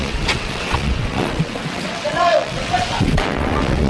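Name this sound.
wind noise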